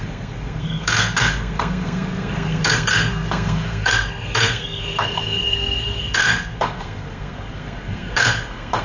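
Hand-lever diesel injector nozzle tester being worked: about ten sharp metallic clicks and pops, unevenly spaced.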